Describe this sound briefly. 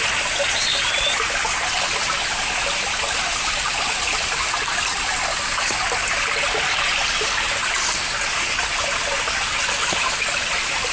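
Stream water trickling steadily over rocks.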